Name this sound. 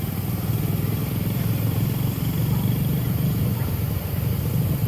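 engine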